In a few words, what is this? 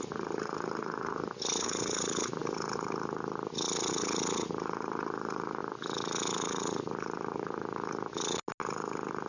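cat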